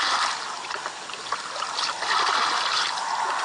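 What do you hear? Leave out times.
Plastic bucket bailing muddy water out of a shallow ditch.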